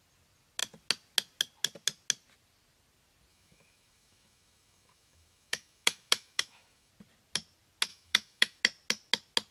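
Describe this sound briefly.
Small hammer tapping a nail through a cardboard box panel to punch holes.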